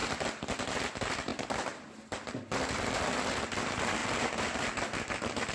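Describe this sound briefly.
A string of firecrackers going off in rapid, dense crackling pops.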